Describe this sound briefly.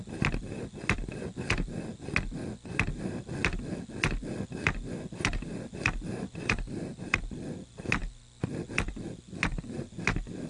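Wooden stamping hammers on a model Bessler perpetual-motion wheel, lifted in turn by the turning axle's pegs and dropping back. They make a steady run of sharp knocks.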